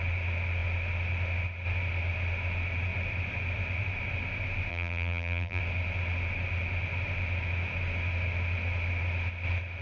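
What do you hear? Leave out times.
Air Tractor 402B's turboprop engine and propeller in steady cruise, heard from inside the cockpit.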